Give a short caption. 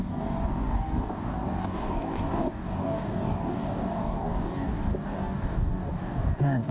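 Wind buffeting the camera's microphone on a moving bicycle: a loud, steady rumble.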